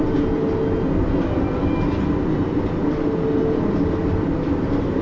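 Hitachi-built Series 10 (Type-X) monorail car with IGBT-VVVF traction control running between stations, heard from inside the car: a steady rumble with a faint tone near 500 Hz that comes and goes.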